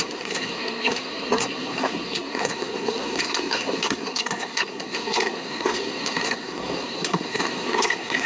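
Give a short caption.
Kitchen handling noises of pie-crust dough being worked.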